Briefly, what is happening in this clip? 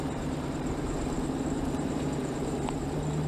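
2022 Ram TRX's supercharged V8 and drivetrain running steadily at a crawl under its low-speed crawl control, heard from inside the cab as a low drone.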